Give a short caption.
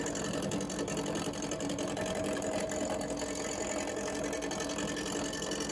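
A wood lathe spinning a block of old wood while a hand-held turning tool cuts into it, giving a continuous rasping scrape.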